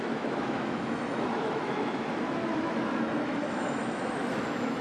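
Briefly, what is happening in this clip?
JR Kyushu 883 series electric limited express trains pulling slowly into a station: a steady rumble of wheels and running gear.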